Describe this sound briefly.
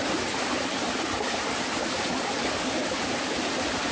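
Mountain stream running over rocks: a steady rush of water, with a few faint clicks over it.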